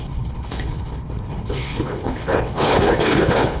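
Breathing through a half-face respirator as it is pulled on: quiet at first, then several short, sharp puffs of air through the mask in the second half.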